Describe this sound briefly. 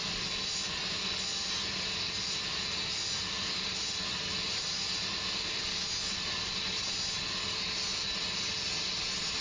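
Hand saw cutting through a 2-inch plastic water pipe.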